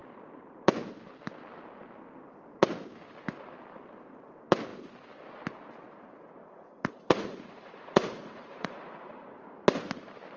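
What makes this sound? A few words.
fireworks cake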